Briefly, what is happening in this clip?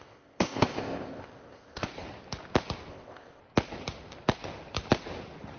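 Fireworks and firecrackers going off: a string of sharp bangs at irregular intervals, with crackling in between.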